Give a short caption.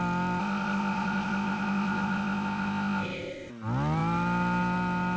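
Zenoah Komatsu BC22 22cc two-stroke brush cutter engine running with a very crisp note.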